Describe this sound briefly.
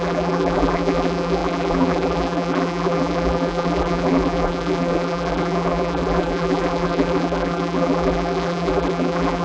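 River water rushing steadily, an even hiss of flowing current.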